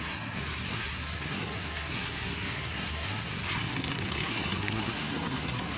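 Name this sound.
vehicle engine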